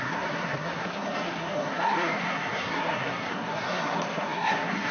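Tow truck engine running steadily, with two short high beeps about two and a half seconds apart.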